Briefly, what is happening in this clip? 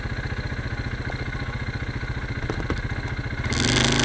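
Quad bike (ATV) engines: a steady low engine rumble.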